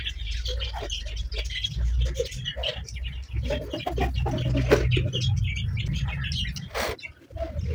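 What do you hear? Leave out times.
A cloth rubbing and scraping on the plastic motor housing of a juicer, with short scratches and light knocks as the housing is handled and its vent grille is wiped.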